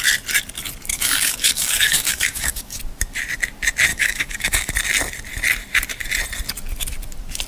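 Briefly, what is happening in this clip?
Toys handled by hand: scattered small clicks, scrapes and rustles.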